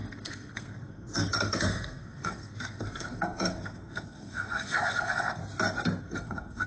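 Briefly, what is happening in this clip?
A spatula scraping and knocking against a small non-stick saucepan as garlic and chili flakes are stirred in a little oil to toast.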